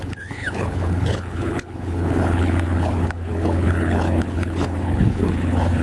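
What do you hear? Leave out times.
South American sea lions growling and barking in low, rough calls, over a steady low hum.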